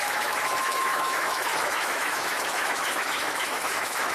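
Wedding congregation applauding just after the couple's kiss: dense, steady clapping, with a thin held whistle-like note over it in the first second and a half.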